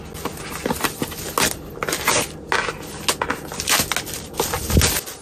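Clear plastic shrink-wrap crackling and crinkling as it is pulled off a cardboard box, with light handling clicks and a thump about five seconds in.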